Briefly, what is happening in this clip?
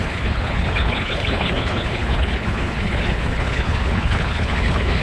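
Steady low wind rumble on the microphone.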